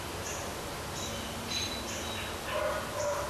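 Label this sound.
bird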